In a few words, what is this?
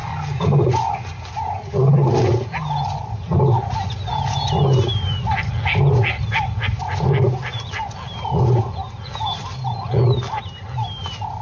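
lion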